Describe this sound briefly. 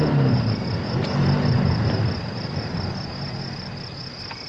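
Crickets chirping in a steady pulsing trill.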